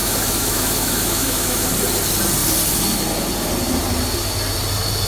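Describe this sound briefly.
Water running from a bathroom faucet into a washbasin, a steady rush over a low hum.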